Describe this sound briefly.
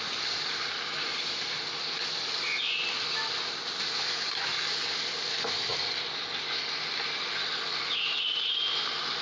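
Chicken pieces and lemongrass sizzling in hot oil in a frying pan as they are stir-fried, with occasional sharp clicks of chopsticks knocking against the pan.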